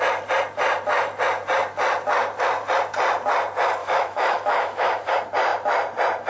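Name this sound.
model train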